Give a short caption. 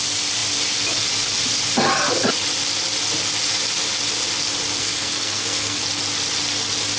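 Chopped tomatoes, onions and green chillies sizzling steadily in hot oil in a nonstick pan, with a plastic spatula stirring and knocking against the pan now and then.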